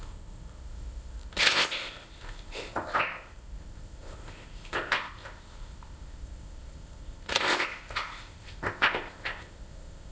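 A deck of tarot cards being shuffled by hand: short rustling, slapping bursts of a second or less, about five of them, with quiet gaps between.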